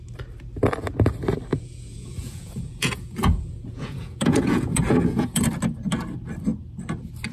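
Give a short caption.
Irregular metal clicks, clinks and scrapes from hand work at the brake pedal linkage under a car's dashboard, as the brake booster pushrod is worked free of the pedal.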